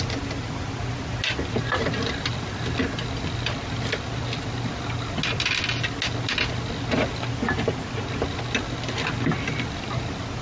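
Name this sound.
hand tools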